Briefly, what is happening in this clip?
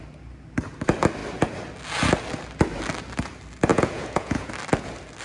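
Aerial fireworks display.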